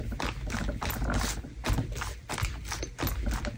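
A small ink pad dabbed repeatedly onto a rubber stamp to ink it: faint, irregular soft taps and light clicks.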